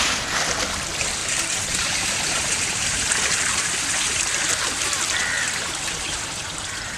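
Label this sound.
swimmer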